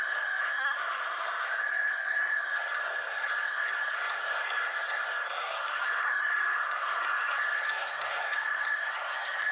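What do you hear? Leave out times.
HO scale model train running on its track: a steady whine from the locomotive's electric motor and gearing, with the rolling noise of the wheels.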